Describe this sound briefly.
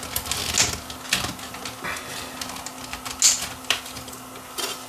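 Irregular small clicks and taps of plastic camcorder housing parts being handled and fitted into place, over a faint steady hum.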